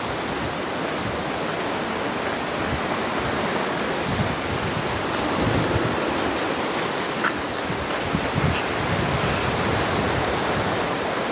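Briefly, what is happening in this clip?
Steady rushing hiss of wind on a lapel microphone outdoors.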